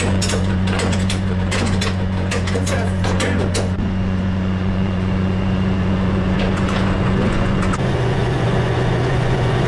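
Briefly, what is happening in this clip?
Car-carrier truck's engine running with a steady low drone that changes pitch a few times, under clusters of metal clanks and knocks from the carrier's deck and door hardware.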